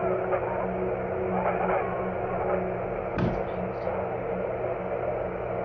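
Baby monitor speaker hissing with static over a steady low hum, with faint indistinct sounds coming through, and one sharp click about three seconds in. The couple suspect the monitor is picking up another baby monitor in their building.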